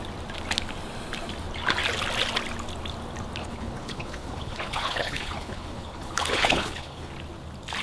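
Muddy water splashing and sloshing around a person in waders, a splash every second or two over a steady low rumble. The sound fades out at the very end.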